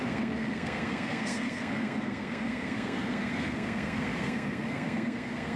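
Hurricane-force eyewall wind and driving rain beating on a truck, heard from inside the cab as a loud, unbroken rushing rumble.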